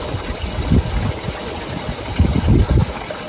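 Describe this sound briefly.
Steady trickle of water from a garden pond's fountain or waterfall. A few brief low thumps break in.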